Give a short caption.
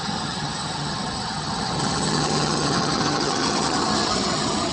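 Radio-controlled jet fighter's model turbine engine in flight: a high whine with a rush of jet noise.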